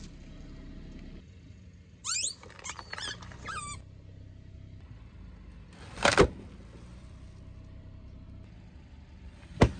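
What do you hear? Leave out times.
A car's tyres crushing objects on asphalt, with a car engine running low underneath.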